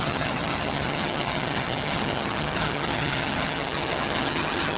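A man-made waterfall rushing down rockwork: a steady rush of falling water that grows a little louder toward the end.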